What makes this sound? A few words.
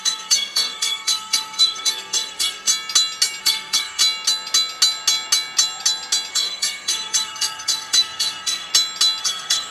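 crossing bell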